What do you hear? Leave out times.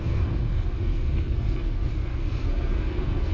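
Steady vehicle travel noise.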